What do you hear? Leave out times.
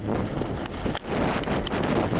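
Loud wind buffeting the microphone of a chest-carried camera during a ski run downhill, mixed with the skis scraping over the snow.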